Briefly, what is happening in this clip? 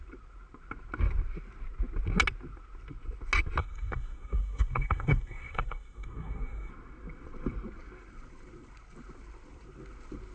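Wind buffeting the microphone of a camera mounted on a Hobie Cat catamaran, with water sloshing against the hull and many sharp knocks and clunks on the fibreglass hull as the boat is handled in shallow water off a sandbar.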